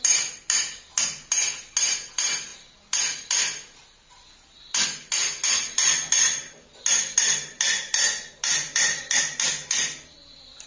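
Hammer blows on the end of an industrial sewing machine's upper shaft, driving it out through its bushings: sharp strikes about two half a second in runs, with a pause of about a second some three and a half seconds in.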